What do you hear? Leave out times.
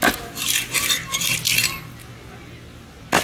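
A sharp click.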